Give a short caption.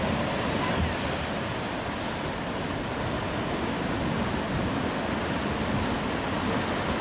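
Sea surf breaking and washing over rocks, a loud steady rush of water.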